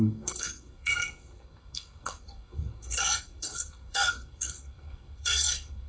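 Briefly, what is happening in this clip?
Metal fork scraping and clinking against a ceramic plate in about fifteen short, irregular strokes, gathering up the last of the food.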